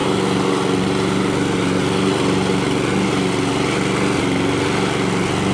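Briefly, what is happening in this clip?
Walk-behind gasoline push mower's small engine running steadily at a constant speed while it is pushed across the grass, cutting.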